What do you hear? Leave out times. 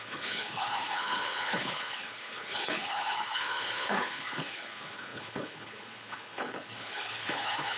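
Steel pipe clamps being loosened and lifted off a glued board: a string of short rising-and-falling metallic squeals and sharp knocks.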